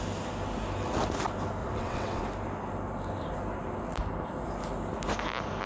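Steel ladle stirring mushrooms through thick masala paste in an aluminium kadai: a few faint scrapes, one sharp clink of the ladle against the pan about three and a half seconds in, and a run of short scrapes near the end, over a low steady hum.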